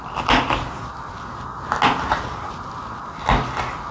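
Kitchen knife slicing through green chile pepper and striking a cutting board: three sharp knocks about a second and a half apart.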